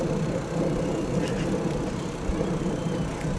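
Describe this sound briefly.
Steady low rumble of a bicycle ride picked up by an action camera on board, with a few faint ticks along the way.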